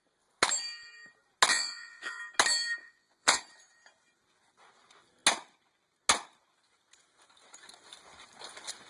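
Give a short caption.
A string of revolver shots, about fifteen in all, in bursts of quick shots with pauses between. After several of the hits, steel targets clang and ring on.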